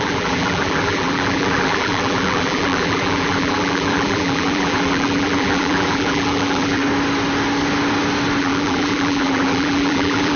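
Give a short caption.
Heavy diesel engines of asphalt paving machines, a material transfer vehicle and paver fed by a tipper semi-trailer, running loud and steady as they lay asphalt, with a continuous hum and a faint high whine.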